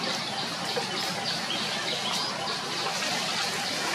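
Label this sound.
outdoor ambience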